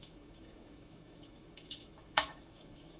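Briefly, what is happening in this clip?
Kitchen tongs clicking and tapping as shrimp are picked out of a pot of rice and set on a plate: a few faint, sharp clicks, scattered and irregular.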